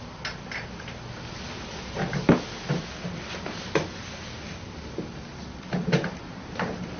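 Scooter rear shock absorber being worked by hand into its mount: a handful of scattered, irregular knocks and clicks of the parts bumping together as it is lined up with the sleeve.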